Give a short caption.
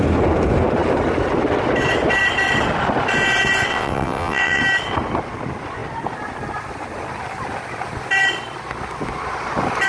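Ride noise on a moving motor scooter.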